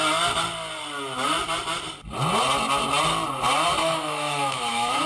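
Mercedes M120 six-litre V12 in a Nissan drift car revved hard through its exhaust. The pitch climbs and falls several times, with a short break about midway. It is fitted with one of the header setups that did not fix its harsh sound.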